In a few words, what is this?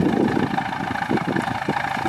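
tractor engine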